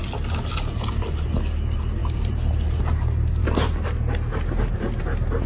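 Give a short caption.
Dog panting steadily, over a low rumble, with scattered light clicks and taps.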